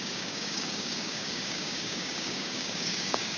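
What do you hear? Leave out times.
Steady hiss of heavy wet snow falling through conifer branches, like light rain.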